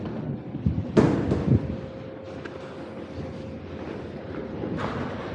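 A few thumps and knocks, the loudest about a second in, with a faint steady tone after it.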